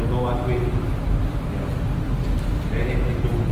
Walk through the nightly streets of the pedestrian zones of Aarau, not very many people left